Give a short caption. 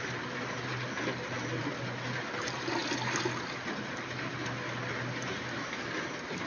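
Hands swishing and squeezing leafy greens in a basin of water, with small splashes, over a steady hiss of rain and a low steady hum.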